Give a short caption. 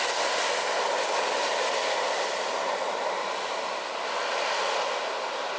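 ATR 72-500 turboprop's twin Pratt & Whitney PW127 engines and propellers running.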